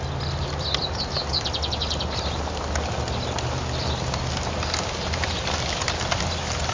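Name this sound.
ambience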